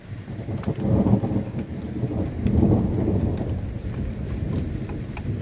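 Thunder rumbling from a weak thunderstorm: a deep roll that builds about half a second in, swells twice and slowly trails off. Scattered raindrops tick throughout.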